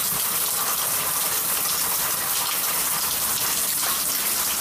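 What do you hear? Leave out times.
Steady rain falling and pattering during a thunderstorm.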